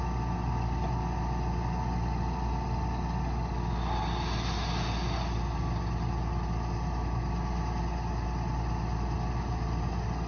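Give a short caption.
Heavy diesel machinery engine running steadily with a deep drone, and a steady whine above it for most of the time.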